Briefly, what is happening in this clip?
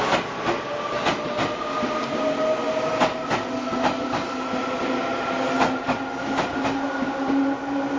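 Seibu 2000 series electric train pulling away.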